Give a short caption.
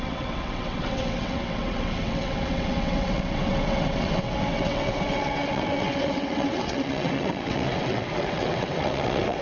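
Class 754 'Brejlovec' diesel locomotive working under load as it pulls a passenger train past, its engine note growing steadily louder and rising a little in pitch.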